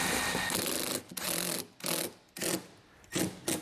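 Milwaukee cordless impact driver running a self-tapping button-head screw into sheet metal. It hammers continuously for about a second, then fires a few short bursts as the screw is snugged down.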